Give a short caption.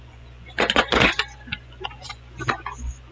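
Makeup containers and tools being handled and set down on a table: scattered light clicks, clinks and knocks.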